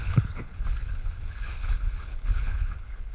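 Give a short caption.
Wind buffeting a helmet-mounted camera's microphone while skiing downhill, with skis scraping and hissing over firm, chopped snow through the turns and a few sharp knocks.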